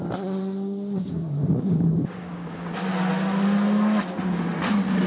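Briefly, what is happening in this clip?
Rally car engines revving hard, the pitch climbing under throttle and dropping back at each gear change or lift, as the cars run through the stage.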